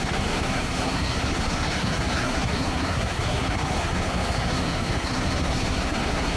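Steady low rumble of the Bono tidal bore's breaking water, with faint high chirping in two runs of about five pulses a second over it.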